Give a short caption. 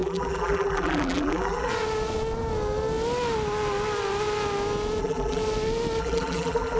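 Six brushless motors of a small hexacopter (Tiger MN1806 2300kv with GemFan 5x3 two-blade props) whining steadily in flight.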